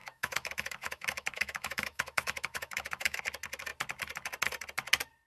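Fast typing on a computer keyboard: a dense run of key clicks with a short pause about half a second in, stopping near the end.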